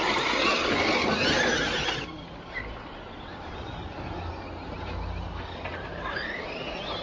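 Electric RC short-course truck running on a dirt track: a loud rush of motor whine and tyres for about two seconds that stops suddenly, then a fainter motor whine rising in pitch near the end as it accelerates again.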